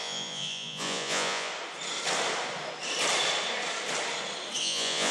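Hardball doubles squash rally: the hard ball cracking off racquets and court walls about once a second, with short high squeaks between the hits.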